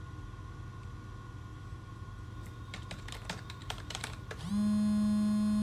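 Computer keyboard typing, a quick run of key clicks about two and a half seconds in, then a mobile phone on vibrate buzzing steadily for just over a second, rising briefly in pitch as it starts and cutting off suddenly: an incoming call.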